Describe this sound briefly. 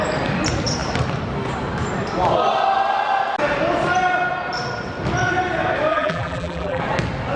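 A basketball game in a large, echoing sports hall: the ball bouncing on the wooden court, many short high sneaker squeaks, and players' and onlookers' voices calling out.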